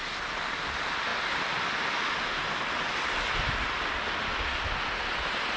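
Torbellino fireworks burning together as a ground fountain, giving off a steady, even hiss as they spray sparks.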